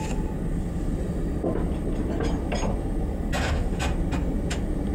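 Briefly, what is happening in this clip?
Railway passenger carriage rolling slowly, heard from inside: a steady low rumble with irregular clanks and knocks.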